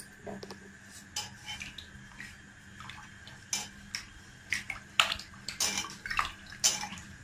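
Spatula stirring sugar and water in a non-stick kadai, dissolving the sugar for a syrup: light taps and scrapes against the pan with water swishing, busiest in the second half.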